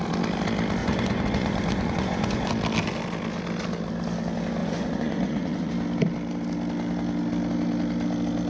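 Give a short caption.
Stihl top-handle two-stroke chainsaw cutting through the top of a sycamore trunk.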